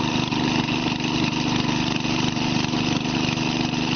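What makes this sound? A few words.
water pump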